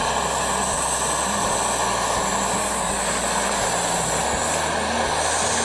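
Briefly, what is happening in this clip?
Snow Peak GigaPower canister stove burning at full flame with a steady roaring hiss.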